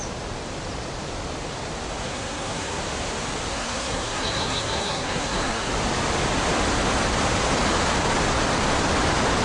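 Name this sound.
storm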